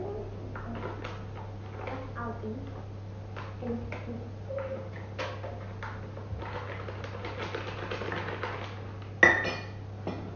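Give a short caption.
Baking sounds: bowls and utensils clinking and knocking as ingredients are tipped into mixing bowls, over a steady low hum.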